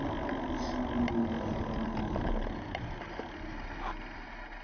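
Steady rush of wind and rolling road noise from riding down an asphalt street, with a couple of faint clicks, fading toward the end.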